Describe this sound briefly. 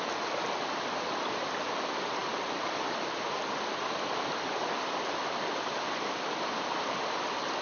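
A shallow, rocky mountain stream rushing steadily over stones.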